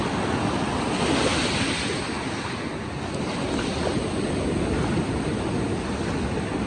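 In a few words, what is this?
sea waves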